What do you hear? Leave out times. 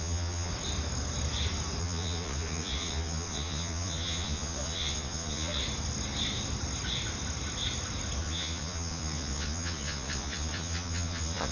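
Evening chorus of crickets and other insects.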